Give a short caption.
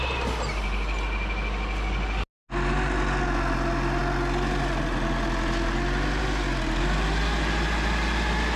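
LKT 81 Turbo skidder's diesel engine running steadily under load while it drags a bundle of oak logs.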